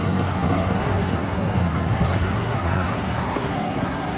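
Heavy work equipment's diesel engine idling steadily, a low even hum.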